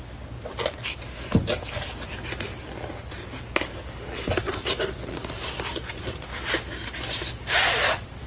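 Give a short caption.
Tabletop handling noises: scattered light taps and rustles as sketchbook paper and a cardboard box of soft pastels are moved about.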